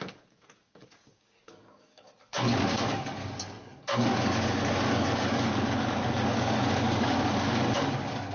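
A 1960s Boice-Crane 14-inch bandsaw switched on for a first test run on a newly fitted and tensioned blade. Its motor and blade come on suddenly about two and a half seconds in with a steady hum. The sound sags, is cut and restarted about a second and a half later, then runs steadily and begins winding down near the end.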